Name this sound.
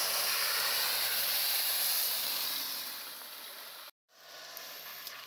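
truck engine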